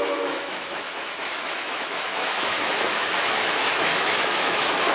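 A steam locomotive's chime whistle cuts off about half a second in, leaving the steady rushing noise of the moving train, which builds slowly again toward the end.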